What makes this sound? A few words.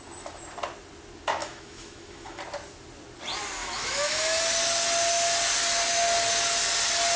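vacuum cleaner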